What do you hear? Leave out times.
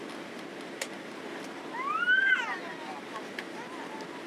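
Steady cabin noise of a Boeing 767-300 airliner on its landing approach, engines and airflow heard from a window seat.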